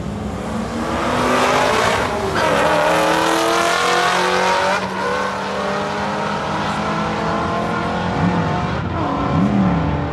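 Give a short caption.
Street cars accelerating hard down a drag strip in roll races, their engine notes climbing in pitch again and again as they pull through the gears.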